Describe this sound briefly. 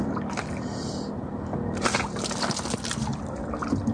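Choppy sea water sloshing and splashing around a swimmer at the surface, with scattered short splashes and knocks as a speared cuttlefish is pulled off the spear and bagged.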